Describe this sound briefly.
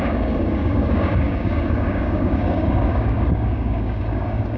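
Firefighting helicopter flying overhead: steady rotor and turbine noise.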